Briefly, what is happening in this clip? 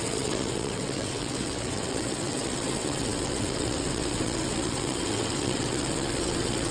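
Oat peeling and screening machinery running steadily: a vibrating sieve driven by an electric vibration motor shakes oats across wire-mesh screens, under a dense machine hum.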